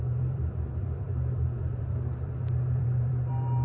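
Mitsubishi traction elevator car travelling upward: a steady low rumble of the cab in motion, with a brief thin tone just before the end.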